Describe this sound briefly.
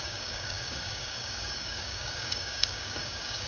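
Çubuk pişi dough sticks deep-frying in hot oil, a steady sizzle.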